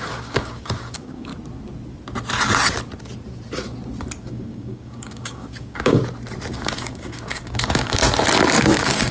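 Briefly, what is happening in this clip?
Plastic shrink wrap on a trading card box tearing and crinkling, with cardboard rustling as the box is opened and its card packs handled.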